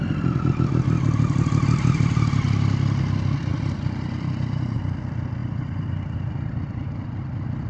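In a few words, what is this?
motorcycle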